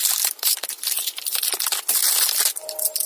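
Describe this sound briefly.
Clear plastic packaging being handled and torn open by hand, crinkling and crackling in irregular bursts with sharp clicks.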